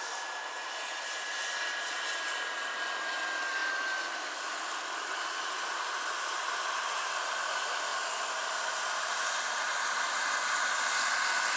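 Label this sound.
model helicopter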